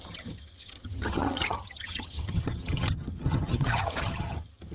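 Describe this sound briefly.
Water splashing and knocks against the hull of a canoe, with several sharp knocks and bumps handled close to the microphone.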